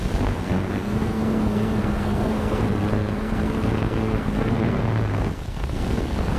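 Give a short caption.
Multirotor drone's motors and propellers whirring steadily, heard through its onboard camera microphone, with a low hum that shifts in pitch as the drone manoeuvres and wind rushing over the microphone.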